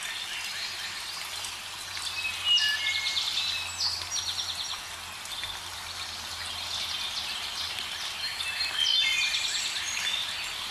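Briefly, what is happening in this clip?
Several songbirds singing at once.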